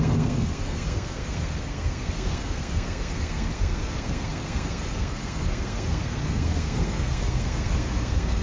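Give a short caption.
Heavy rain drumming on a car's roof and windscreen, heard from inside the cabin over the low rumble of the car driving on a wet road.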